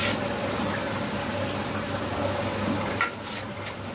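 Metal ladle stirring and scraping in a large aluminium stock pot, with one sharp metal clank about three seconds in, over a steady background hum.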